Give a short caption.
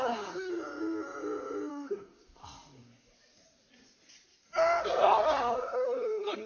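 A man's voice groaning in two long, wordless moans.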